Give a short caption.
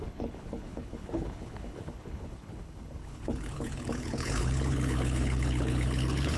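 Amphibious tour boat's engine running as it passes.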